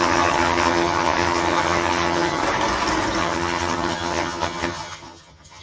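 Homemade paint spinner turning a painted canvas with a steady whirring hum, then slowing and stopping about five seconds in.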